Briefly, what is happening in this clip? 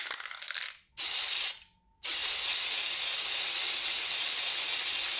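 Aerosol spray-paint can hissing in three bursts.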